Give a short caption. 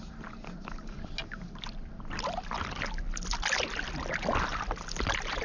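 Stand-up paddleboard paddle dipping and pulling through calm lake water in irregular strokes, with splashing and trickling of water off the blade and around the board.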